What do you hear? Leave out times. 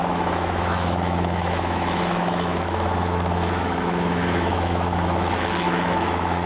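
Robinson R22 Beta II helicopter, its four-cylinder Lycoming piston engine and two-blade rotor running at take-off power as it lifts off into a low hover. A steady drone.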